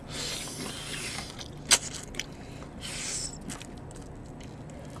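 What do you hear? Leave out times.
Eating sounds of meat being gnawed off pork spine bones from bone hangover soup.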